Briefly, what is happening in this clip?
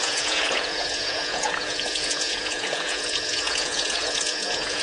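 Elephants drinking at the edge of a waterhole, with water sloshing and trickling. Behind it runs a steady hiss and hum.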